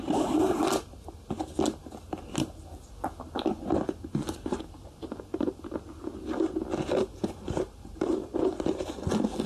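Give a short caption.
Shoe polishing on leather: an irregular run of scratchy rubbing strokes with small crackles.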